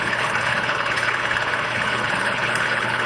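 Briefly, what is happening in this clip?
Steady machine-like running noise: an even hiss with a low hum and a faint irregular low pulsing, unchanging throughout. The film itself is silent, so this is noise of the transfer, not a sound of the scene.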